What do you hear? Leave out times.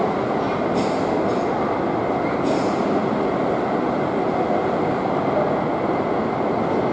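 Boeing 767-300ER's twin jet engines running at taxi power: a steady, dense rush of noise with a thin high whine over it.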